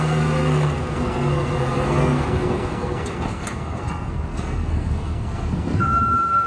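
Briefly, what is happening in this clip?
Diesel truck engines running as heavy trucks drive up a steel ramp into a ferry's vehicle deck.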